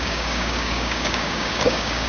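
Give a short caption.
A few light taps and clicks of a spiral-bound watercolour paper pad being handled, its cover flipped open and the pad set down on a table, over a quiet steady hum.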